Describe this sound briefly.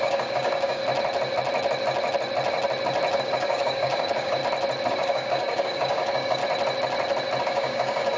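EW-02A automatic wire cutting and stripping machine running continuously, feeding thin wire and cutting and stripping short lengths in rapid cycles. It makes a steady, fast mechanical chatter with a high, steady whine.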